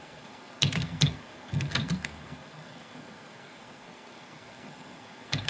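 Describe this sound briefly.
Computer keyboard typing in short bursts of keystrokes.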